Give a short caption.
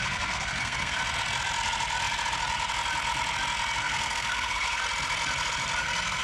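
Small motor of a bamboo toy combine harvester running steadily, a whirring whine that wavers slightly in pitch, along with the mechanical noise of its gears and belt drive.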